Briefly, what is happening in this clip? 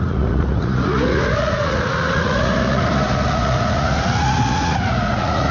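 FPV racing quadcopter's electric motors and propellers whining, recorded from the drone's own onboard camera.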